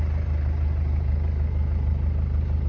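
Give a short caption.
The 1995 Toyota Land Cruiser KZJ73's 3.0 L 1KZ-T turbo diesel, with its mechanical injection pump and custom side-exit exhaust, idling steadily.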